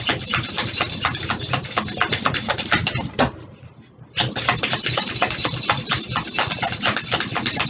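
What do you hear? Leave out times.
A deck of oracle cards being shuffled by hand: four spells of fast, dense clicking from the cards flicking against each other, separated by short pauses with a few separate clicks.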